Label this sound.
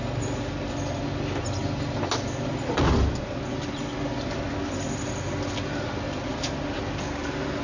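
car hood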